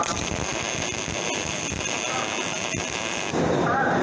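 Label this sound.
welding arc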